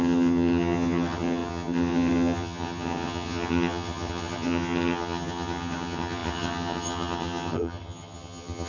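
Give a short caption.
Enduro dirt bike engine under load on a rocky uphill trail, its pitch rising and falling over and over with the throttle.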